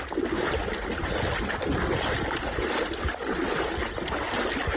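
Shallow lake water sloshing and splashing around the legs of someone wading through it, with wind buffeting the microphone.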